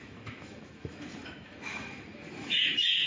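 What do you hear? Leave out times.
Lovebirds giving harsh, screechy squawks.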